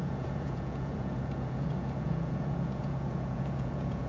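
Car engine and road noise heard inside the cabin while driving on a snow-covered road: a steady low hum over a constant rushing noise.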